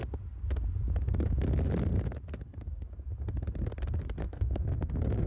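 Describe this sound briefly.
A car driving: low engine and road rumble with wind on the microphone, swelling and easing several times.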